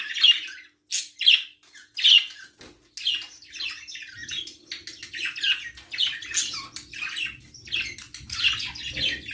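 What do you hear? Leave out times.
Budgerigars chattering: a dense, continuous stream of short, quick chirps and squawks, with a couple of brief knocks.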